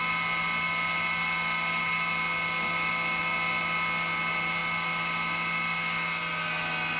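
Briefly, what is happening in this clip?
Surface planer running with a steady whine from its spinning cutter block while Sapele boards are fed across it.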